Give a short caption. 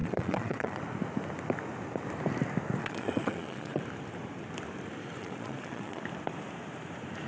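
Heavy rain with muddy runoff streaming along field channels.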